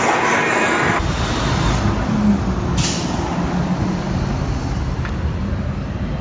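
Loud diesel engine noise close up for about the first second. It cuts off suddenly into a steady low truck rumble, with a short hiss of released air, like an air brake, about three seconds in.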